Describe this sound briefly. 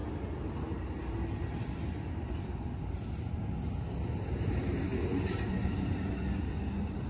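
Amtrak passenger train, hauled by Siemens SC44 Charger diesel locomotives with bilevel cars, rolling past along the platform: a steady low rumble of engine and wheels.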